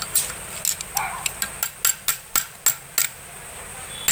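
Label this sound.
tool tapping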